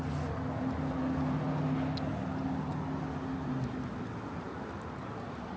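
A motor vehicle passing on the street: its engine hum grows to its loudest about two seconds in and fades out by about four seconds, over steady traffic noise.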